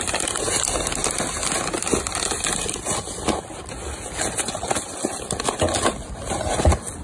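Crinkling and rustling of shredded paper filler and plastic treat packets as a dog roots through a gift box, with many small crackles. A louder thump comes about six and a half seconds in.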